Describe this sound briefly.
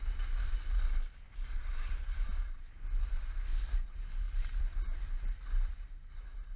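Skis hissing and scraping over hard-packed snow at speed, with wind rumbling on the microphone.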